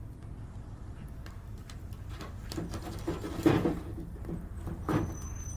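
Wood fire crackling in a small metal stove, with a few knocks as sticks are pushed into the firebox around the middle and again about five seconds in. A thin, steady high whistle begins near the end.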